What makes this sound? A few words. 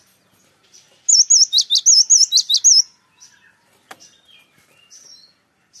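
tit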